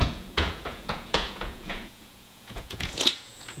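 Quick footsteps on a hardwood floor, a string of sharp steps about three a second, with a short lull around two seconds in before a few more.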